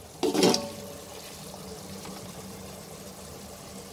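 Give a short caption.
A steel spoon stirring and scraping paneer cubes and onion-tomato masala around a metal pot in about five short strokes, over a faint frying sizzle.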